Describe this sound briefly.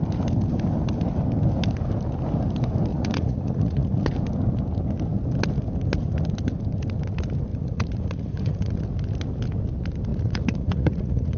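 Campfire burning: wood crackling and popping in irregular sharp snaps, a few much louder than the rest, over a steady low rush of the flames.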